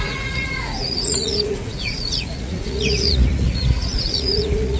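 Domestic pigeons cooing, a short low coo repeated about four times, with high, thin cheeps repeating over it.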